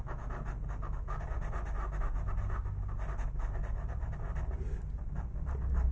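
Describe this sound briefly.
Ochre pastel pencil scratching across textured pastel paper in quick, short shading strokes.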